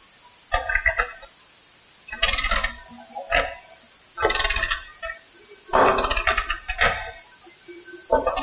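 Socket ratchet wrench clicking in several short bursts, one burst per return stroke, while a bolt on a pipe coupling's locking flange clamp is tightened by hand.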